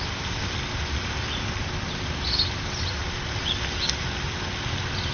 A walk around the lake, no signs of people, was just the sounds of the fountain going off and water splashing when the ducks swam around. There were also many birds chirping in the trees.
Illinois, United States, 13 October